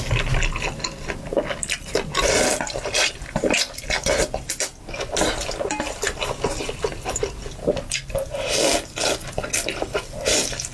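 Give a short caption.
Close-miked eating and tableware sounds: chewing from a skewer.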